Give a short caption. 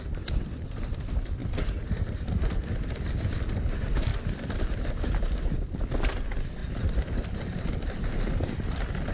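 Mountain bike descending a rough, rooty downhill trail: a continuous rumble and rattle of tyres and frame on dirt, broken by frequent sharp knocks as the wheels hit roots and bumps.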